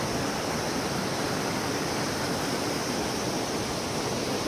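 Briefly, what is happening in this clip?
Steady rush of a fast mountain river flowing below the bridge, an even hiss with no breaks.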